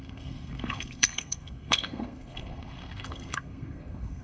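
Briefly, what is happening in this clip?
Gloved hand swishing and stirring through gravel in shallow running water: splashing and sloshing, with scattered sharp clicks of pebbles knocking together.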